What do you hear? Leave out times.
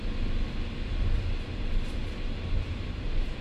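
JR Shikoku KiHa 54 diesel railcar running at a steady speed of about 56 km/h, heard inside the passenger cabin. Its twin Niigata DMF13HS diesel engines and the wheels on the rails make a loud, steady, deep rumble, with a few faint clicks.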